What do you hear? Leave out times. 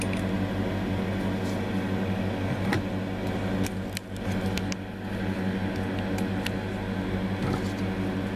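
A steady mechanical hum with a few small clicks.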